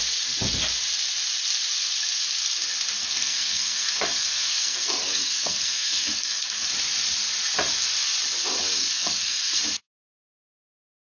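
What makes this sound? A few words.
frying onions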